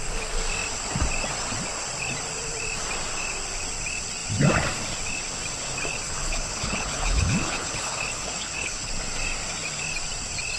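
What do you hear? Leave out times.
Hippos calling several times at intervals, deep sweeping grunts, over a steady, evenly pulsing high night chorus.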